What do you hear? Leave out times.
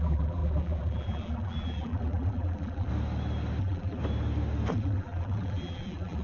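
Aston Martin V12 Vantage S's naturally aspirated V12 idling steadily.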